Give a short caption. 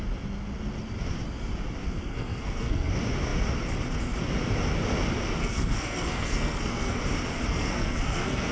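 Jet ski running at speed with a steady engine hum and a thin high whine, under heavy wind rushing over the microphone and water spray hissing off the wake.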